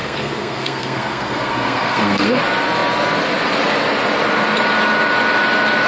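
Desktop computer hardware starting up: fan and drive motors whirring, growing slowly louder, with a faint whine that climbs in pitch and then holds steady.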